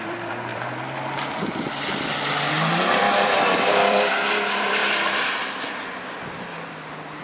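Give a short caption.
A sports coupe's engine revving up and easing off as it slides around a wet skid pan, under a hiss of tyres on standing water.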